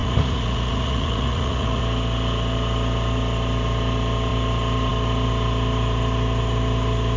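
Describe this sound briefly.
Oxy-propane torch flame burning steadily, an even rushing hiss over a low hum.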